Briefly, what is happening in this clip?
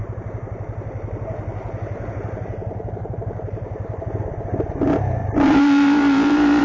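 Yamaha FZ25's single-cylinder engine running steadily at low revs.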